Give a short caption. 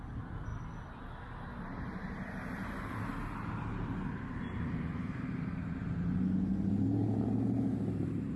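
Car engines and tyre noise in city street traffic.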